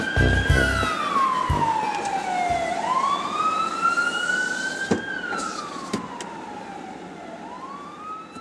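Emergency vehicle siren wailing: one tone slowly rising and falling in pitch, each sweep lasting about four and a half seconds, over street traffic noise, fading away toward the end.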